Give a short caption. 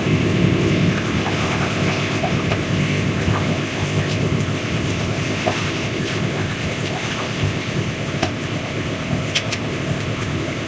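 Steady rushing noise at a kitchen sink, with a few sharp clinks of kitchenware being handled.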